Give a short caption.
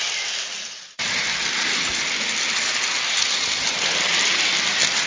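Model railway train running on garden track: a steady rolling rattle of small wheels over the rails, with many light clicks.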